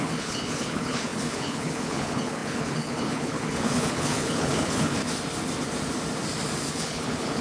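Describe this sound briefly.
Stationary rail grinding car's engines and equipment running with a steady mechanical hum.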